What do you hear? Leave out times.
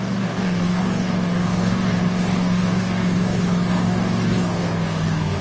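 Chevy pickup truck's engine revving up and down over and over as it drives through mud and standing water.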